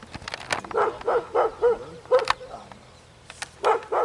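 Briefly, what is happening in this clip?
A dog barking in short runs of several quick barks, with pauses between the runs.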